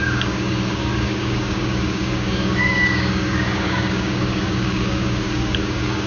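Steady low hum of background noise, with a few faint ticks as a pencil tip taps a capacitive touch keypad. A brief faint high tone comes about two and a half seconds in.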